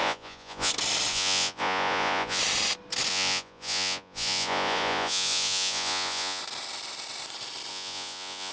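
MIG welding arc sizzling in a string of short welds with brief breaks between them, then a steadier, somewhat quieter run of welding over the last few seconds, as round steel stock is welded onto the edge of a steel sheet.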